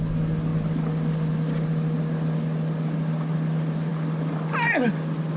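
A steady low hum with a fainter higher overtone over a light hiss. A man says one word about four and a half seconds in.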